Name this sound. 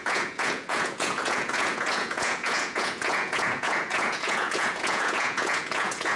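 applause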